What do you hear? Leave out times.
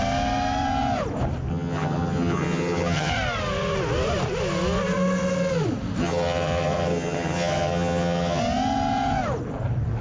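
A six-inch FPV quadcopter's Hobbywing 2405 2250kv brushless motors spinning HQ 6030 three-blade props.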